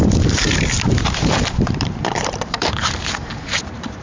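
Camera handling noise: fabric rubbing against the microphone and a string of irregular knocks and scrapes, fading as the camera is set down on the concrete.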